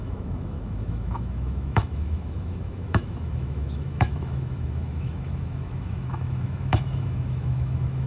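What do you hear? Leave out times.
Basketball bouncing on a hard outdoor court.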